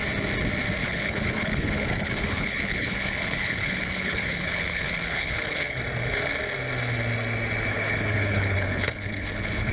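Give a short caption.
Suzuki GSF600 Bandit's inline-four engine under way, with heavy wind rush on the microphone.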